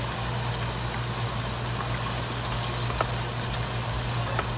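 Garlic frying in hot oil: a steady sizzle with a few sharp pops, over a steady low hum.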